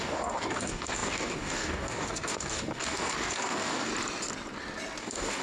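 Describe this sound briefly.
Mountain bike descending a dirt singletrack: knobby tyres rolling over packed dirt and loose stones, with the bike's chain and frame rattling in a dense run of small clicks and knocks.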